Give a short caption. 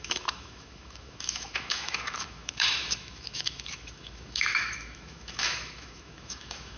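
Slime being squeezed, poked and pulled apart by hand, making a run of sticky clicks and pops, some sharp and loud, others soft.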